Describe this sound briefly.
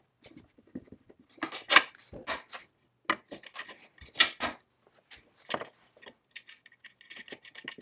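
Cast-iron and steel parts of a 1950s Foley Automatic Filer saw sharpener being handled and fitted together by hand: scattered metal clicks and knocks with short pauses between them.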